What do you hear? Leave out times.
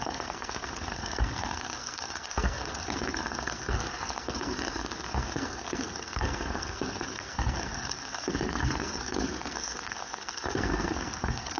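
Fireworks going off: a rapid, irregular string of bangs from bursting aerial shells over dense crackling from crackle stars.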